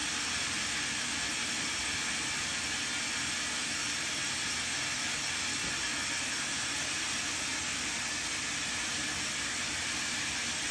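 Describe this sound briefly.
Large sawmill band saw running, its blade ripping lengthwise through a log, a steady hissing noise throughout.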